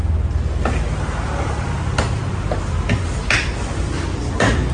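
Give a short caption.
Scattered sharp clicks and taps of hard plastic from a car's door trim panel being pressed home on its clips and screwed down with a screwdriver at the door-handle recess.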